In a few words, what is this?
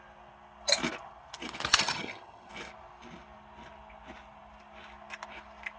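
potato chip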